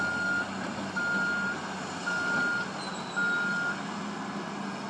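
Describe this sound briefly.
Caterpillar tracked excavator travelling.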